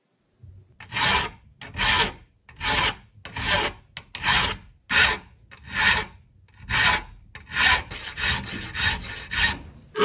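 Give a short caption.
Hand file rasping across the cast iron frame of a pipe vise.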